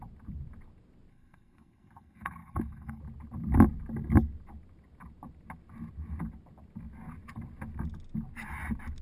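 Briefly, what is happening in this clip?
Water lapping against a plastic kayak hull, with irregular knocks and bumps from movement aboard.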